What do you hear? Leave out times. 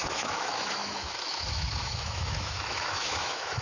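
Toy remote-control car running over rough concrete.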